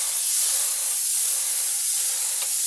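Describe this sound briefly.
Wagner Control Pro 250M airless paint sprayer's gun and extension lance spraying paint.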